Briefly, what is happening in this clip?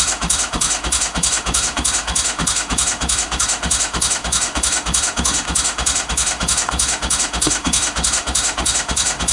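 Small single-cylinder model true diesel engine (20 mm bore, 40 mm stroke) running with a rapid, even knock. Unclamped and bumping around on the bench.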